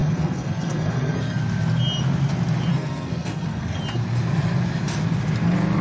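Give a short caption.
Engines of off-road race buggies running under load as they crawl and climb over rocks, a low engine note that rises and falls with the throttle.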